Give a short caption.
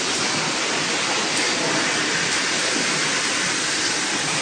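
Automatic cap hot stamping machine running: a steady hissing machine noise with a faint, regular repeating beat as it cycles.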